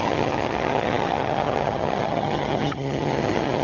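Steady street traffic noise from passing cars, heard as a continuous low rumble.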